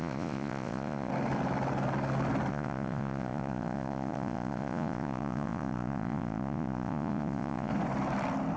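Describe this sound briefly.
Loud rally car engines.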